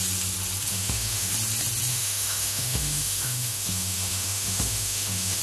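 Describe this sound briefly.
Bacon-wrapped stuffed chicken breast sizzling in oil in a griddle pan, a steady hiss throughout.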